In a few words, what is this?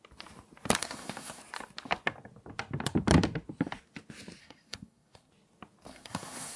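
magazine pages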